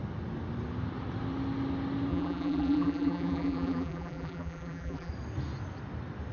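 A motor vehicle passing on the street: a steady engine hum that swells and rises slightly in pitch, then drops in pitch and fades about three and a half seconds in.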